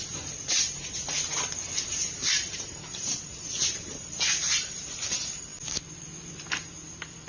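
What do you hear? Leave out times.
Footsteps and handling noises: a string of irregular short scuffs and knocks.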